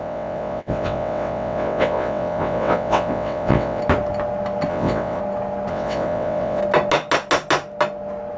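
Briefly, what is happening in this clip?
Household 100 V AC stick welder: under a steady transformer hum, the flux-coated electrode is tapped on the steel plate in a quick run of sharp clicks to strike the arc at low voltage.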